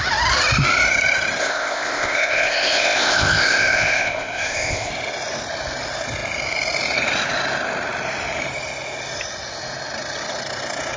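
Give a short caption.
A 1/18-scale RC truggy (HBX Hailstorm) driving on asphalt: the whine of its 380 brushed electric motor and gears over tyre noise, rising and falling in pitch with the throttle.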